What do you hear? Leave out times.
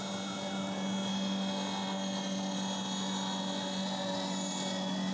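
WLToys V915 scale RC helicopter in flight, its Esky 370 electric motor and gears whining steadily over the rotor hum.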